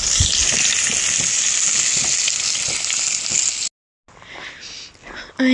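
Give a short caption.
Chops sizzling in a frying pan on a portable gas camp stove.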